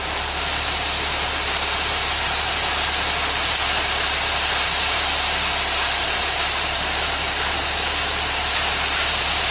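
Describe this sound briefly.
Diesel engine of a ready-mix concrete truck running steadily during a pour, a constant low hum under a wide rushing noise.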